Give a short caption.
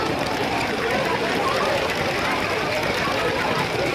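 Steady running noise of a Lego train's motor and wheels on plastic track, heard close up from on board, mixed with the chatter of a crowd in a large hall.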